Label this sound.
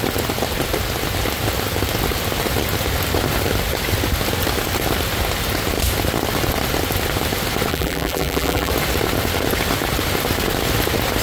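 gas torch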